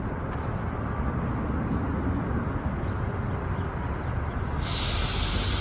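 Steady low rumble of a distant diesel locomotive, mixed with wind on the microphone. About four and a half seconds in, a steady hiss joins.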